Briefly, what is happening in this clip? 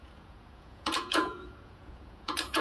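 Light, sharp metal-on-metal taps seating a new bearing into a scooter's transmission case.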